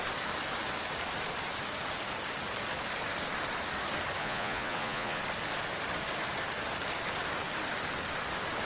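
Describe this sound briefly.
Steady, even hiss of noise, like static, with no clear source.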